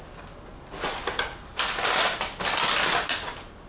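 Packaging rustled and handled while items are unpacked from a cardboard box: a short burst about a second in, then a louder stretch of about a second and a half.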